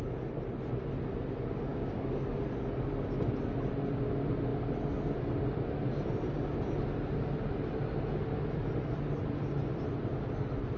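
Interior sound of a 2010 Audi A4 B8's 2.0 TDI four-cylinder diesel under hard acceleration at about 140–160 km/h. The engine gives a steady drone, mixed with wind and tyre noise in the cabin.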